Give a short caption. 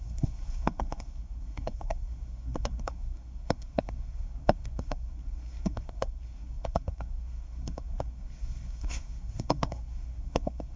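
Fingers tapping on a shrink-wrapped 3D wooden puzzle kit.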